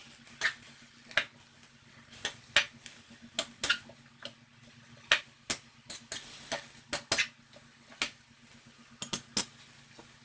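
Metal spatula clinking and scraping against a thin metal frying pan while sautéed cabbage is stirred, in irregular sharp clinks. The clinks stop near the end.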